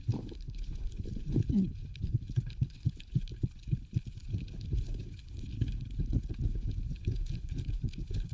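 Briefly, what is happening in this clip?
Underwater ambience picked up by a camera in a waterproof housing: a muffled, low rumble of moving water with a dense, irregular crackle of clicks throughout.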